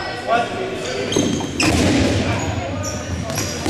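Dodgeballs thudding off players and bouncing on a hardwood gym floor a few times, the sharpest hit a little before halfway. Players shout, with short high squeaks, in a large echoing hall.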